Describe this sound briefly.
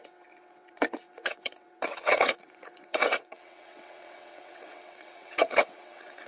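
Dishes and cutlery being hand-washed in a kitchen sink: irregular clinks, knocks and clatters, with a faint steady hum underneath.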